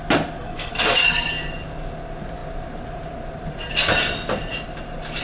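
Glassware clinking behind a bar, several separate chinks spread through, over a steady low background hum.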